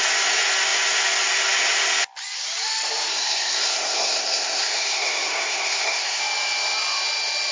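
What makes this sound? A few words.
electric drill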